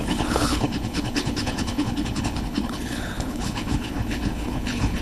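A coin scratching the coating off a paper scratch-off lottery ticket: faint, uneven scraping strokes.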